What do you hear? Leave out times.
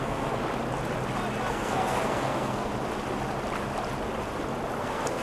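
Choppy inlet water and surf washing against the jetty rocks, with wind on the microphone and the steady low hum of an outboard motor running underneath.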